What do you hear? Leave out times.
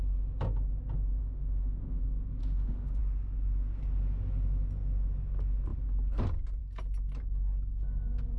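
Semi-truck's diesel engine running, heard from inside the cab as the truck moves slowly, with the cab rattling.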